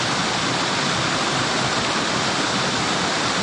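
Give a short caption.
Shallow rocky forest stream rushing steadily over stones, a dense even hiss of flowing water.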